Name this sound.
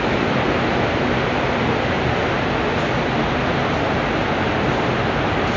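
hiss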